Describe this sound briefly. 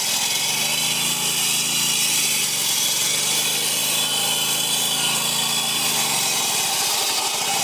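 Walk-behind asphalt road saw cutting through a road surface: its small petrol engine runs steadily under load while the blade grinds through the asphalt with a high, even grinding sound.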